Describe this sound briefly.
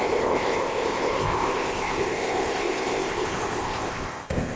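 Steady rumble and hiss of aircraft noise on an airport apron.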